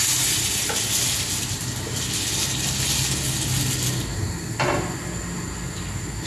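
Potato pancakes frying in hot oil in a frying pan: a loud sizzle starts suddenly and runs for about four seconds before dying down. A short knock of a utensil against the pan comes about five seconds in, and a brief sizzle follows near the end.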